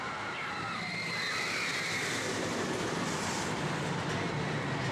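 Linear synchronous motor (LSM) launch of a roller coaster train: a rising electric whine as the train accelerates, then a rumble of the train on the track that builds near the end.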